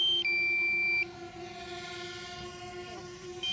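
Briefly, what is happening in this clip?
DJI drone app's low-battery alert tones.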